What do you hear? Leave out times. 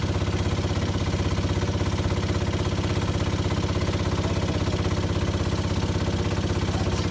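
Boat engine running steadily with a rapid, even chugging pulse.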